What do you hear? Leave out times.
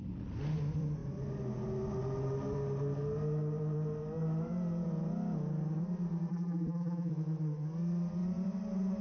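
5-inch FPV quadcopter's brushless motors and propellers whining steadily in flight, the pitch shifting up and down with throttle.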